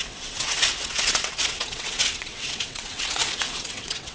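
Strips of small clear plastic bags of round diamond-painting drills crinkling and rustling as they are handled and laid out, in irregular bursts.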